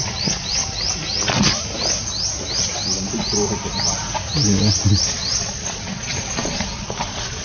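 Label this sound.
chirping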